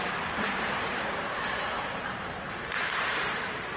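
Ice hockey play in an indoor rink: a steady noisy hiss of skates on ice and arena noise, with a couple of sharp clacks about three seconds in.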